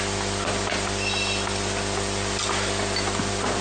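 Small metal pen parts handled on a cloth-covered table: a scattering of light clicks and taps, with a brief faint high ring about one and a half seconds in, over a steady low hum.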